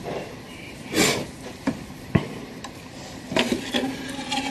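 A few light clicks and knocks as a brass clock movement is handled and lifted out of its wooden case, with a small rattle near the end.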